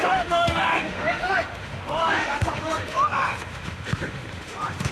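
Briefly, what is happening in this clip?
Voices of footballers and onlookers calling out across an outdoor pitch during play, heard at a distance and overlapping, with a few short thuds.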